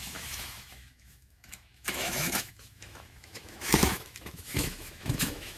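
Box cutter slitting the packing tape along the seam of a cardboard box, with short scratchy rasps and a few sharp crackles from the tape and cardboard, loudest about three and a half seconds in.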